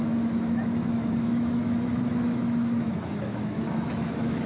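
Demolition excavator's diesel engine running steadily, its pitch dipping slightly about three seconds in.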